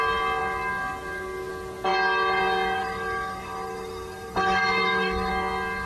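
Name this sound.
church bell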